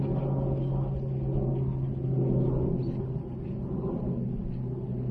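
Steady low engine drone at a constant pitch, with no rise or fall.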